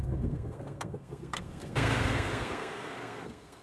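Subaru Impreza's flat-four engine running, heard from inside the cabin, stops under a second in. A couple of clicks follow, then about two seconds in a sudden burst of hiss that fades away over a second and a half.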